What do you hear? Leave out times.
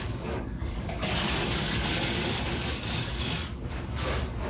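Excess carpet being cut off along the base of a wall after stretching: a blade drawn through the carpet backing in repeated scratchy cutting strokes, with short pauses between runs.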